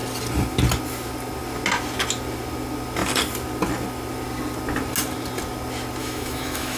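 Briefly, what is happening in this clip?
Irregular small clicks and taps from handling small parts and tools during bench work on a portable cassette recorder, about a dozen scattered through.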